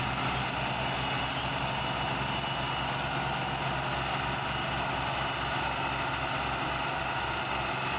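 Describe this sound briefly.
Diesel tractor engines of a Belarus 510 and a Massey Ferguson 260 running steadily under heavy load while pulling a fully loaded trolley through soft soil.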